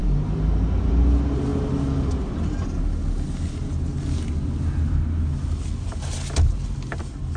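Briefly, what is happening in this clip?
2013 Mazda Bongo truck's engine running as the truck pulls away and drives slowly, heard from inside the cab.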